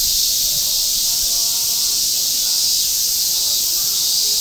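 Chorus of Japanese cicadas (semi) calling continuously: a steady, high-pitched shrill hiss with no pauses.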